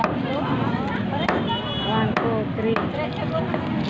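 A cleaver chopping on a wooden block: about five sharp, irregular knocks, loudest around the middle, over a background of people talking.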